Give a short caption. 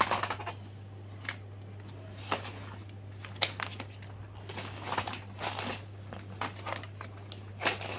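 Rustling and crinkling as things are handled, in irregular bursts.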